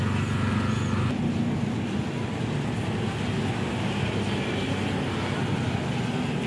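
Steady engine hum and street noise. About a second in it changes abruptly to a rougher, noisier rumble.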